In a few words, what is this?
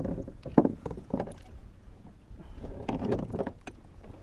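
kayak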